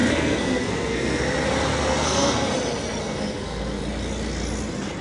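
City street traffic: a loud, low rumble of engines, with one vehicle's engine note rising and then falling as it passes.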